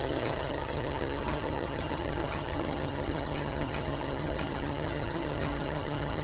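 Volkswagen Golf VII 1.6 TDI diesel engine just started and idling steadily, its alternator charging the battery.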